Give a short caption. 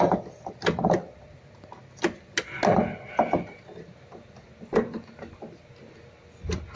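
Irregular clicks and knocks of plastic and metal parts as a washing machine's pulley assembly is handled and worked back onto its transmission gear and shaft.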